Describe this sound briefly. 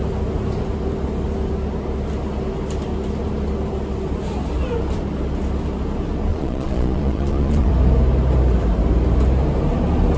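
Interior of a New Flyer D40LF city bus: a steady low rumble from the engine and running gear, with a few sharp knocks and rattles from the body and fittings.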